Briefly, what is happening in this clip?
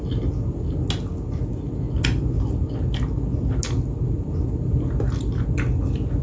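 Close-miked chewing of a soft tortilla wrap filled with beef, egg and cheese: irregular wet mouth clicks and smacks over a steady low hum.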